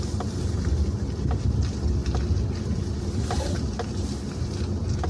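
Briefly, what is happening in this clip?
Inside a vehicle driving slowly over a snow-packed, rutted road.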